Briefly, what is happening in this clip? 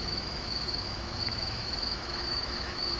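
Crickets chirping in a steady, pulsing high-pitched trill.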